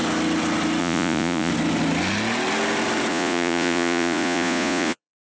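The rat rod's engine running steadily, then revving up to a higher, steady speed about two seconds in. The sound cuts off abruptly shortly before the end.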